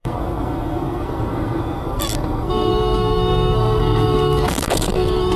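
Steady car engine and road noise heard from inside the car. A two-tone car horn is held for about three seconds, with a sharp loud bang in the middle of it.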